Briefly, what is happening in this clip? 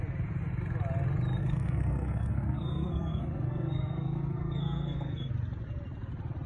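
A small motorcycle engine running with a steady low rumble, with voices of people nearby mixed in.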